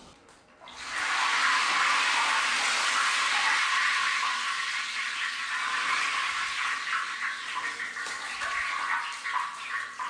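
Hot cooking oil sizzling in a large wok. It starts suddenly about half a second in, holds loud and steady, then thins into scattered crackles near the end.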